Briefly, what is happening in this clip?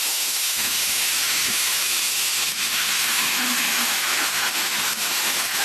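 Loud, steady sizzling hiss of dosa batter on a hot tawa.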